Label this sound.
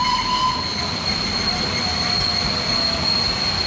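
train wheels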